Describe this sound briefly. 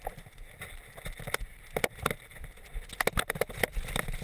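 Specialized Big Hit freeride mountain bike clattering down a rough, muddy trail: a dense, irregular run of sharp knocks and rattles from the bike over bumps, over a steady low rumble of tyres and wind on a chest-mounted camera.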